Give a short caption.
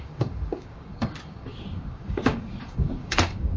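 Footsteps, shuffling and knocks as two people half-carry a limp man through a doorway and across a room.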